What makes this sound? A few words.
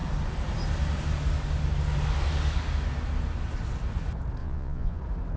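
background rumble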